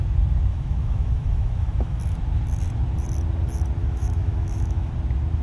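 Wind rumbling on the microphone, with an insect chirping about twice a second, six short chirps in the middle, and a faint steady low hum joining about one and a half seconds in.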